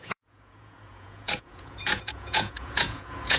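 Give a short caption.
Hands squeezing and pressing slime, with quick sticky clicks and pops.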